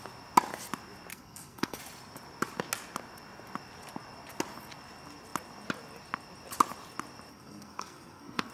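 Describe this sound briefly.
Tennis volley practice: sharp pops of a racket striking a tennis ball.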